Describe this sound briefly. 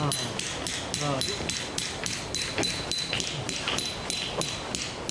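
Tent pegs being hammered in at the base of a canvas tipi.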